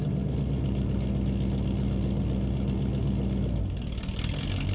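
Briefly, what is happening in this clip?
Car engine idling with a steady low note.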